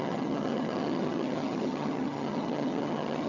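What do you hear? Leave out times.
Tokaido Shinkansen train rolling slowly past at the station, its wheels rumbling on the rails under a steady electric motor hum.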